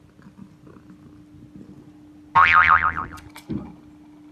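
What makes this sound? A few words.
cat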